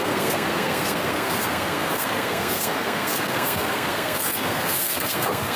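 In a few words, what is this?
footsteps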